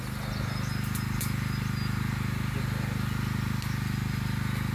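A motor running steadily, giving a low hum with a fast, even pulse. A few sharp clicks and a brief high bird chirp can be heard over it.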